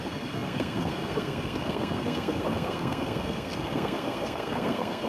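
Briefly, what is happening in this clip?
Steady rumbling noise of wind buffeting the microphone out on open water.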